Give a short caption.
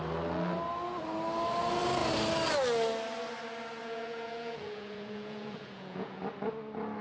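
Honda V6 turbo-hybrid engine of a Formula 1 car accelerating hard, its high-pitched note rising through the gears.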